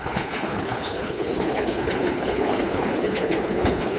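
R46 subway train pulling into the station alongside the platform, its running rumble growing louder with the clicking and clattering of its wheels on the rails. A brief low thump comes near the end.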